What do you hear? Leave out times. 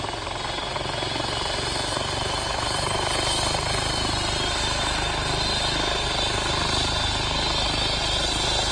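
Eurocopter EC135 air ambulance helicopter starting up.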